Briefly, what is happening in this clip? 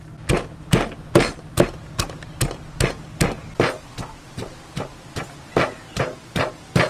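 Pestle pounding young tamarind pods in a mortar.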